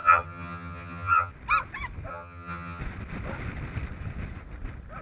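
Dogs barking: about five short, high, yelping barks in the first half. They are followed by a steady rush of water as the dogs splash through the shallow river.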